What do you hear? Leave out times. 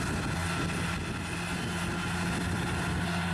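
Large farm tractor's engine running steadily under load while driving front and side disc mowers through standing grass, a continuous low drone with a hiss of cutting and machine noise over it.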